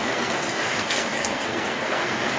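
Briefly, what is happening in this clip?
Steady hiss with a few faint light clicks of small metal paint tins being handled.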